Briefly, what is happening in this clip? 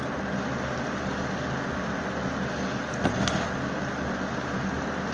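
Steady background hum and hiss, like a running fan or air unit, with a few light clicks and taps as a plastic drink bottle is handled.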